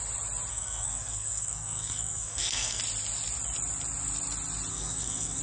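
Steady high-pitched chorus of insects, with a second, higher trill pulsing on and off above it. There is a low rumble underneath, and one sharp click a little before the middle.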